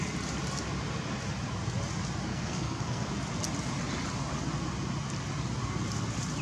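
Steady low rumbling background noise with faint scattered ticks, and a short high falling chirp near the end.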